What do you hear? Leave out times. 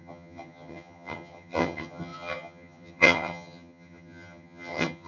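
Frying pan knocking against a gas stove's burner grate as it is handled.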